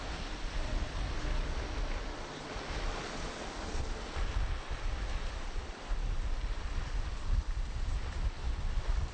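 Rushing of surf and a fast boat's wake spray, with gusty wind buffeting the microphone in an uneven low rumble.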